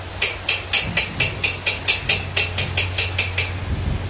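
Blacksmith's hand hammer forging steel stock on an anvil: a quick, even run of blows, about four or five a second, that stops shortly before the end.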